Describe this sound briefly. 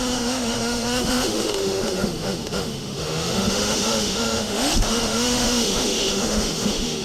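Motocross dirt bike engine, heard from on the bike, revving hard as it rides a dirt track.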